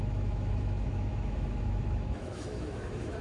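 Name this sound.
elevator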